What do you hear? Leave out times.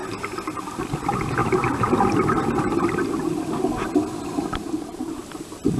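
Scuba exhalation bubbles heard underwater.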